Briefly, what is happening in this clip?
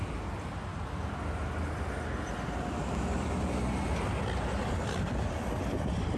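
Road traffic with a loaded cab-over dump truck passing.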